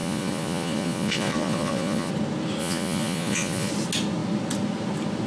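A few faint sharp clicks and taps over a low steady room hum, the clearest about a second in, two smaller ones a couple of seconds later.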